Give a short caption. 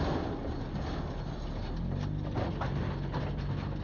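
Off-road vehicle engine running with a steady low hum, broken by several sudden noisy bursts.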